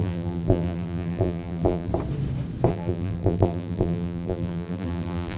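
Dry-erase marker writing on a whiteboard: a run of short squeaks and taps from the felt tip as a word is written, stopping about a second before the end, over a steady low room hum.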